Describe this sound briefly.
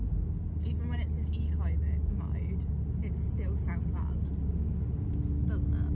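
Car cabin noise while driving: a steady low engine and road rumble, with the engine note climbing in pitch several times as the car accelerates.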